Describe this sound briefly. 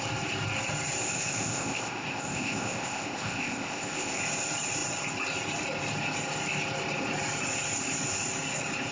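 Horizontal CNC machining center milling.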